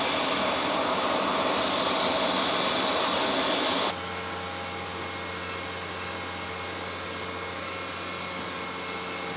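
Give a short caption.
Steady drone of parked-aircraft and cargo-loading machinery on a C-17 flightline, with a low hum underneath.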